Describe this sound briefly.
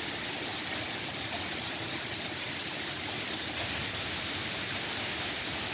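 Steady rain falling, an even, unbroken hiss with no thunder claps in it.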